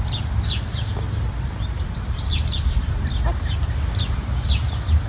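Small songbirds chirping over and over, short quick notes that sweep downward, over a steady low outdoor rumble, with a brief thump near the end.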